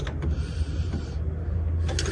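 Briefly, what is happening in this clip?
Scattered metallic clicks, taps and short scrapes of a wrench working on fittings in a VW Brasília's engine bay, over a steady low hum.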